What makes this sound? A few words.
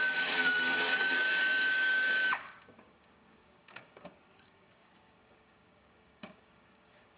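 power driver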